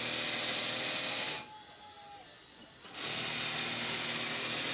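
Industrial sewing machine stitching in two steady runs: the first stops about one and a half seconds in, and the second starts after a pause of about a second and a half.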